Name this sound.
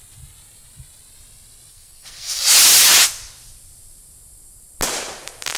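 firework rocket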